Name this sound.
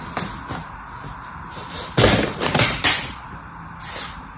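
kinetic sand cutting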